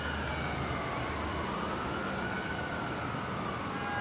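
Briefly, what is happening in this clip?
Emergency-vehicle siren wailing in slow rising and falling sweeps over steady street-traffic rumble.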